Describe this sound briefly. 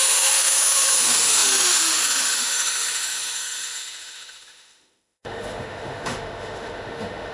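An angle grinder with a cutting disc cuts through the steel of a Classic Mini door frame, its whine wavering as the disc bites.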